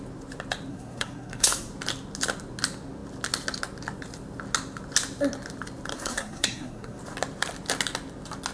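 Small scissors snipping and clicking as they cut through plastic wrapping: a run of short, sharp snips at an irregular pace, a few a second.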